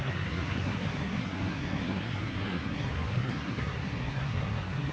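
Heavy rain falling steadily, a continuous hiss over a low rumble.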